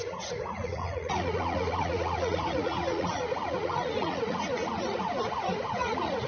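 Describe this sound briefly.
Several sirens yelping at once, many rapid rising-and-falling wails overlapping without a break.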